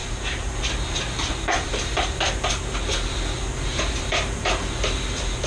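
A spatula tapping and scraping in a frying pan under a pancake: a dozen or so light, irregular clicks.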